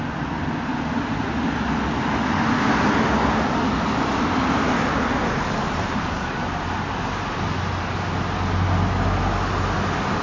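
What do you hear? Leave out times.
A Zürich Tram 2000 (Be 4/6) tram rolls up and passes close by on street track, with a rolling rumble that grows louder.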